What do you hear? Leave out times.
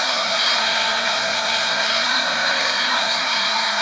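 Engine revving.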